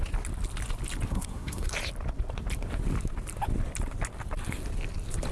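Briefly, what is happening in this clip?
Close-miked chewing of a big mouthful of spiced rice and mutton eaten by hand, with an irregular run of wet mouth smacks and clicks.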